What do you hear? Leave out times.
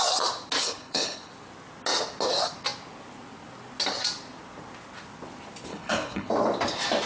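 Metal wok ladle clanking and scraping against a metal wok and the plate as stir-fried noodles are served: a string of sharp clanks and short scrapes.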